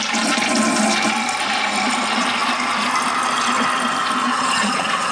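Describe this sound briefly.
Toilet flushing: a loud rush of water as the tank empties, settling into a steady hiss of water. The hiss is the newly installed plastic float-and-rod ballcock refilling the tank.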